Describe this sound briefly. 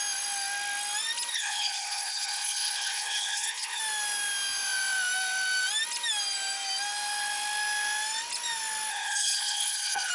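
CNC router spindle running a 2-inch-wide planer (surfacing) router bit across a board.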